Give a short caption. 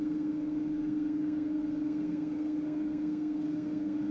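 Boeing 777-200's engines heard inside the cabin.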